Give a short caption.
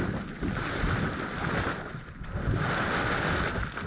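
Mud volcano venting steam.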